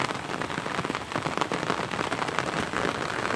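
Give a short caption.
Steady rain falling, a dense patter of drops.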